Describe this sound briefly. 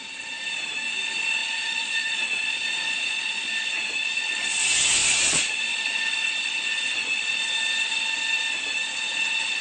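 Automatic toilet paper roll production line running: a steady high-pitched machine whine of several tones.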